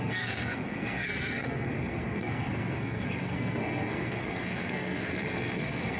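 A crow cawing three times in quick succession, harsh calls about a second apart, over a steady low outdoor hum. A single sharp click comes about two seconds in.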